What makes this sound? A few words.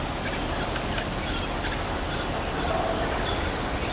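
brown thrasher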